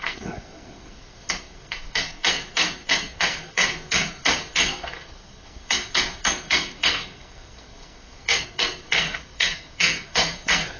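Light hammer taps on a 1-inch socket driving a sealed cartridge bearing into a Gary Fisher Evolution press-fit bottom bracket shell: a single tap, then three runs of quick sharp taps, about three a second, with short pauses between. The bearing is being tapped fully home because some play was still felt.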